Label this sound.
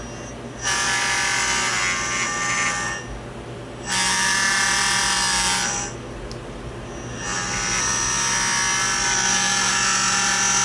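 gimbal motor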